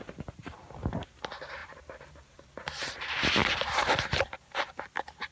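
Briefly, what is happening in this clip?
Handling noise on a phone's microphone: scattered clicks and rustles.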